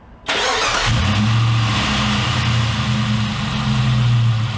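Jeep Grand Cherokee engine started: a short burst of cranking about half a second in, then it catches and settles into a steady idle. This is the first start after the new high-output alternator was fitted.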